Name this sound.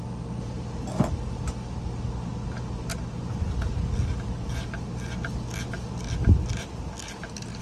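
screwdriver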